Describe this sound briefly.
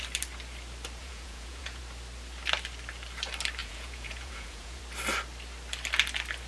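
Close-up eating sounds: a person biting and chewing a rice burger with a fried-egg patty, short crisp clicks and smacks scattered irregularly, with the paper wrapper rustling in her hands. A steady low hum sits under it all.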